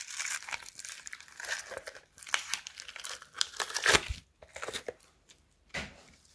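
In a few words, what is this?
slime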